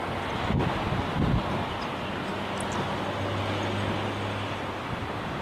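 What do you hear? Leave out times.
Toyota power driver's seat motors running as the memory seat returns to its saved position.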